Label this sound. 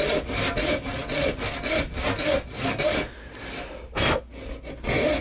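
hand saw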